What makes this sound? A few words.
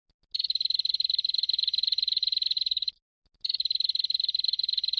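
prenjak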